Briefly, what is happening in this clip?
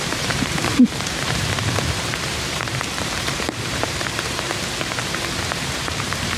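Steady light rain falling through oak leaves.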